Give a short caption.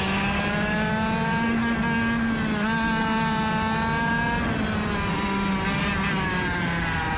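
Rotax DSB two-stroke kart engine at racing speed, its pitch dropping as the kart slows for corners and climbing again as it accelerates out, several times over.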